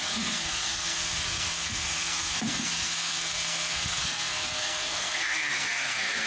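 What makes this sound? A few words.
hiss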